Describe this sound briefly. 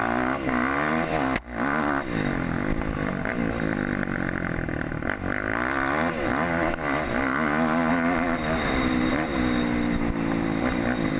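Dirt bike engine revving up and down over and over as it is ridden hard.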